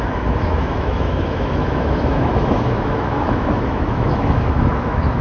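Steady low rumble of a steam locomotive drawing a train in the distance, with no distinct chuffs or whistle.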